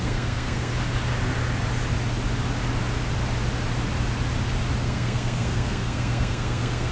Soundscapes > Nature
BIRDTrop-Zh6 Three macaws communicating with each other, birds, people, walla, distant traffic, cicadas, INPA, park, near indigenous souvenir store FILI URPRU
Pássaros. Três araras se comunicando, pássaros, pessoas passando, vozerio, trânsito distante, cigarras, INPA (Instituto Nacional de Pesquisa da Amazônia), próximo à loja de itens indígenas. Gravado no INPA, Manaus, Amazonas, Amazônia, Brasil. Gravação parte da Sonoteca Uirapuru. Em stereo, gravado com Zoom H6. // Sonoteca Uirapuru Ao utilizar o arquivo, fazer referência à Sonoteca Uirapuru Autora: Beatriz Filizola Ano: 2025 Apoio: UFF, CNPq. -- Birds. Three macaws communicating with each other, birds, people pass by, walla, distant traffic, cicadas, INPA, park, near indigenous souvenir store. Recorded at INPA, Manaus, Amazonas, Amazônia, Brazil. This recording is part of Sonoteca Uirapuru. Stereo, recorded with the Zoom H6. // Sonoteca Uirapuru When using this file, make sure to reference Sonoteca Uirapuru Author: Beatriz Filizola Year: 2025 This project is supported by UFF and CNPq.
amazonia, nature, macaws, park, amazon, ambience, birds, forest, field-recording, araras